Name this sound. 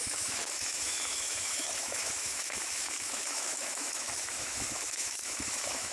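pigs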